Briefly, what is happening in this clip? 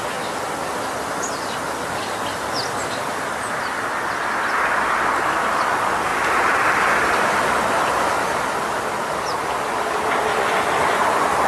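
Road traffic passing.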